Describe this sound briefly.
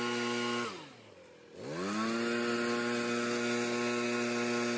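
A small engine running steadily at high revs.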